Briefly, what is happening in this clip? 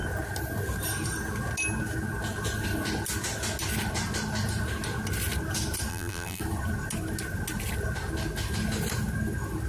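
Scattered metallic clicks and clinks of an L-shaped socket wrench working on a timing-belt tensioner bolt.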